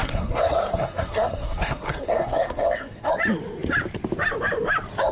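Small dog whining and yipping over and over in short, pitched calls.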